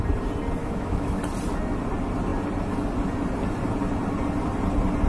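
Steady low mechanical rumble with a constant hum, and a short hiss about a second in.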